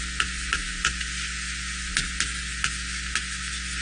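Chalk tapping and striking on a chalkboard as words are written: about eight short, sharp clicks at uneven intervals, with near silence between them.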